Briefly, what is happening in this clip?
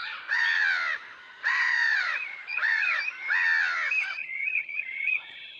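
Waterbirds calling in changing stretches.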